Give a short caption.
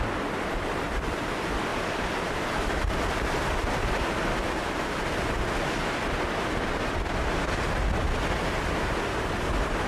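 Strong wind rushing steadily across the microphone, buffeting it in gusts with low rumbles.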